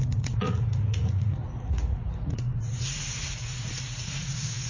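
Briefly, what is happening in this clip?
Ahi tuna steaks searing on a hot flat-top griddle.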